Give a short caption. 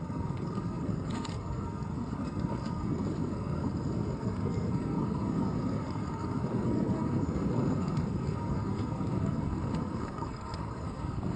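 Bicycle setting off.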